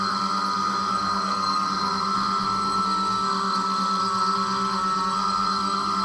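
Twin motors and propellers of an RC airplane in flight, picked up by the onboard camera: a steady high whine over a pulsing hum, held at constant throttle.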